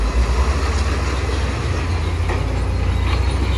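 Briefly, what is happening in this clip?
Heavy diesel earthmoving machinery working: engines running under changing load, with faint gliding squeals over a steady mechanical rumble.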